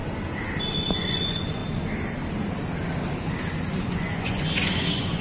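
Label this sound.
outdoor ambience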